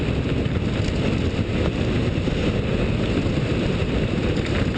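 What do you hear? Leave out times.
Downhill mountain bike's tyres rolling fast over gravel and packed dirt, mixed with wind buffeting the helmet camera's microphone as a steady loud rumble.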